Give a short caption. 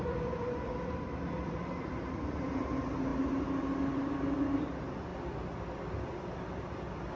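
Hong Kong MTR first-generation M-train electric multiple unit running, heard from inside the car. Steady rumbling running noise is overlaid with several whining tones from the traction equipment as the train pulls out of the station into the tunnel.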